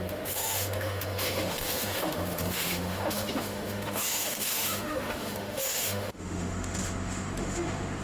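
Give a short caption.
Scattered clicks, knocks and clatter of laptop parts, plastic and metal, being handled and pried apart, over a steady low hum.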